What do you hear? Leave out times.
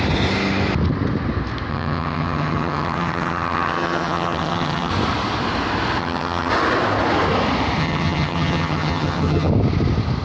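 Road traffic: several vehicles pass one after another, each swelling and fading.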